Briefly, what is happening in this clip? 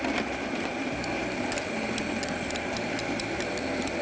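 Electric stand mixer running steadily as it beats a soft, loose yeast dough, its motor humming with scattered light clicks and knocks from the bowl and attachment.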